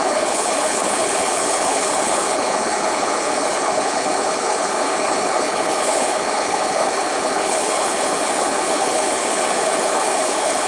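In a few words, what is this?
hot air station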